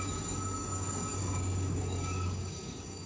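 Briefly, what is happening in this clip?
Narrow-gauge rack-railway train passing close by: a steady low running drone with several high, shifting squealing tones from the wheels and running gear.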